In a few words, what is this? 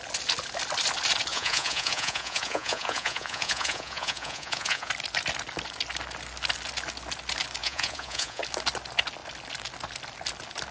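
frying oil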